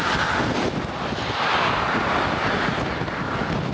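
Strong wind buffeting the microphone with a constant low rumble, and gusts rushing louder twice, briefly at the start and again for about two seconds in the middle.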